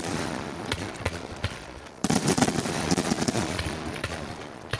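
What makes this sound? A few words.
fireworks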